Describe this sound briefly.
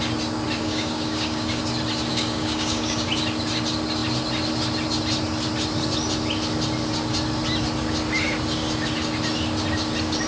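Birds calling continuously in a wading-bird rookery, a dense, irregular chatter over a steady low hum.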